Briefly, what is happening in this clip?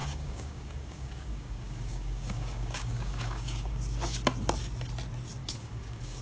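Cardboard pen gift box being handled and opened: the paperboard sleeve slid off, the lid lifted from the black rigid box and the card insert pulled out. Scattered light taps, scrapes and paper rustles over a steady low hum.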